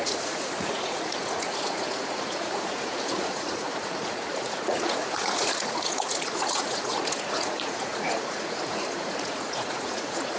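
Small mountain stream rushing and splashing over boulders in a steady run of whitewater, with a few brief sharp sounds about halfway through.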